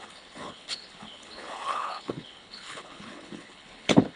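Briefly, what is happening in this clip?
Scattered knocks and clicks of handling work.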